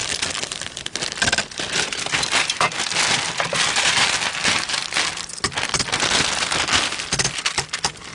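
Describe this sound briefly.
Large sheet of 6 mil polyethylene vapor barrier crinkling and rustling as it is draped and handled.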